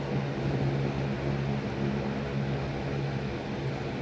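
2004 Lasko Weather Shield box fan running steadily on medium speed: an even rush of air over a steady low motor hum.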